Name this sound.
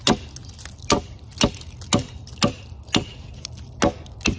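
hatchet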